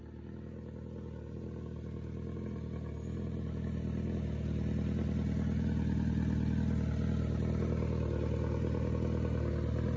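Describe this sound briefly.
Suzuki Katana's 999 cc inline-four engine idling steadily at an even pitch.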